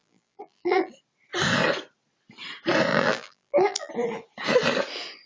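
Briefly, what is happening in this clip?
A two-month-old baby cooing and grunting in a string of about ten short, breathy vocal bursts with brief pauses between them.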